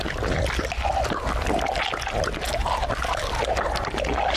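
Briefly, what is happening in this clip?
Instant noodles being slurped and eaten close to the microphone: loud, continuous wet slurping with many small clicks, over a low rumble.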